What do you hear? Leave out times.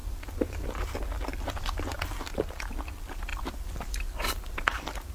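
Close-miked eating of whipped-cream cake.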